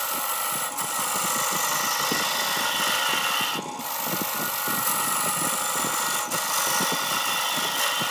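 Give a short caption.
Wood lathe running while a turning chisel cuts into a large spinning wooden blank: a steady motor whine under the scraping noise of the cut, with a few very brief dips.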